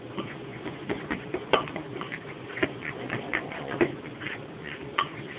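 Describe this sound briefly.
Metal fork stirring pancake batter in a bowl, with faint, irregular clicks and taps as the fork strikes the bowl.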